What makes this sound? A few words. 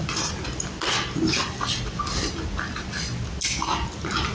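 chewing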